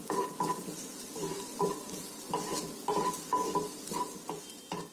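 Wooden spatula stirring chopped garlic in a little hot oil in a nonstick frying pan: repeated scrapes and taps against the pan, about two or three a second, over a light sizzle as the garlic is sautéed towards light brown.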